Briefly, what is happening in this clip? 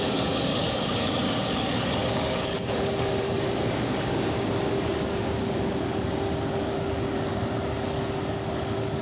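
John Deere and Claas combine harvesters running under load while cutting rapeseed.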